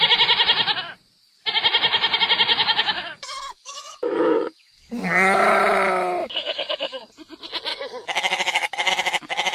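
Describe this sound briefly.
Goats bleating over and over: loud quavering calls one after another with short pauses, some deeper and some higher.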